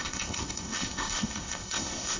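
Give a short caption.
Pokémon trading cards being handled.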